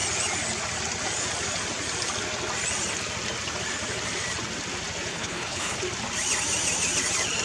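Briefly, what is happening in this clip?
Small electric motor and gear drivetrain of a 1:18-scale FMS Toyota Hilux RC crawler whining as it crawls over creek rocks.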